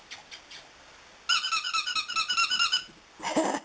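Chihuahua puppy squealing during rough play, a fast unbroken run of high squeaks lasting about a second and a half, followed shortly by a brief, lower yelp.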